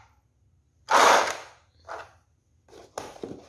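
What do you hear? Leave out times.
Rigid clear plastic packaging trays being handled as bulb cameras are lifted out: a run of irregular clicks, knocks and crackles.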